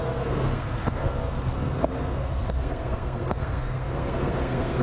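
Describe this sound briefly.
Automated airport people-mover tram running along its tunnel guideway.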